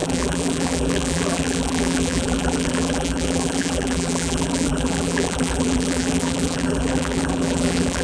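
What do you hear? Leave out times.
Steady kitchen hum and rushing noise.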